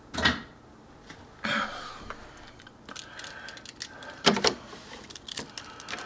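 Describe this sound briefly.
Scattered plastic clicks and taps as a thermostat base plate is handled and seated on the wall.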